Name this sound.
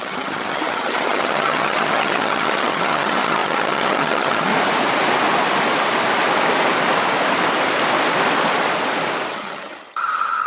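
stream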